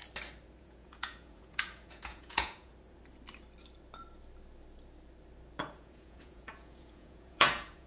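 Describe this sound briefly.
Glass beakers clinking and knocking as a small beaker is lifted out of a water bath and glassware is moved about on a stone countertop.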